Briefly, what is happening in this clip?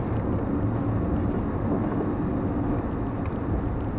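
Steady road and engine noise inside a moving car.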